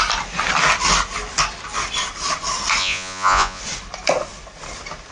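Plastic take-apart toy tractor parts being handled and pressed together by hand: irregular small clicks and knocks with rubbing scrapes between them.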